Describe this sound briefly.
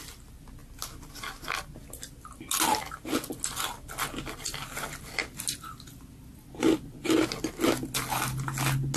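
Crunchy snack food being bitten and chewed, in irregular crisp crunches that come in short clusters with quieter gaps between.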